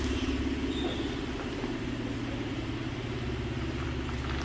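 Volvo XC90 engine idling steadily, a low even hum.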